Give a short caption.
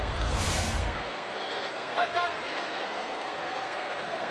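Ballpark crowd murmuring steadily.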